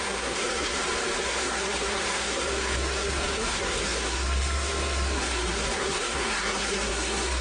Ebelsberger Schloßweg, Linz, Austria - Water underground resonates in drains on the way to the castle
Schlossweg - the shady, relatively traffic free path to the castle - has a succession of drains, where running water can always be heard resonating beneath your feet, each with a slightly different sound or pitch. This recording - the microphones are dangling though the drain grills - brings them together as one walks up the hill. Occasionally someone ride a bike over the top.
Oberösterreich, Österreich, September 2020